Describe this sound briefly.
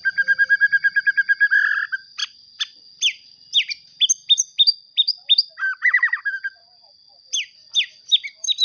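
White-rumped shama singing loudly in varied phrases of clear whistles, buzzy trills and fast runs of sharp repeated notes.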